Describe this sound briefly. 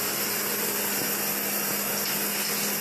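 Tap water running steadily into a bathroom sink as a blue-and-gold macaw bathes in it, over a steady low hum. A few brief sharp sounds stand out.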